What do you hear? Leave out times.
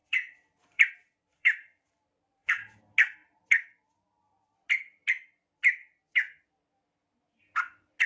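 Yellow-vented bulbul (trucukan) calling loudly.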